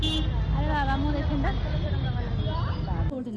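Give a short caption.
Wind buffeting the microphone over road and traffic noise while riding pillion on a moving scooter.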